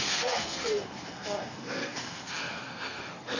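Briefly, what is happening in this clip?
Trampoline in use: irregular thumps and rustles of feet on the mat, springs and safety net.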